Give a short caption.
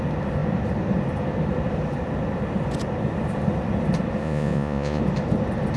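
Cabin of a JR Hokkaido 789 series electric train running at speed: a steady rumble of wheels on rail with a held hum.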